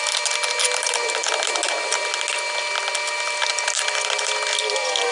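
Hard plastic clicking and rattling as a plastic bit holder is pushed and worked into a plastic Packout organizer bin, with a scatter of small clicks and a few sharper ones.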